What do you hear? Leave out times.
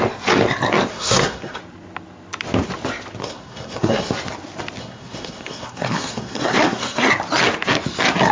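Two Boston terriers play-fighting on a cloth-covered sofa: irregular scuffling and rustling of fabric mixed with the dogs' breathy play noises.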